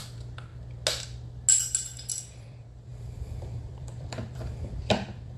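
A few sharp clicks and light clinks of small hard parts being handled as the cap is taken off a carbon fiber mirror's base; one clink rings briefly about two seconds in, and the loudest click comes about five seconds in.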